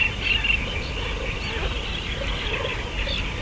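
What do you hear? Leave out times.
A dense chorus of small birds chirping and calling without pause, with a few lower calls mixed in.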